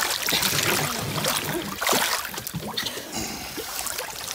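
Lake water lapping and sloshing around a small floating wooden dock.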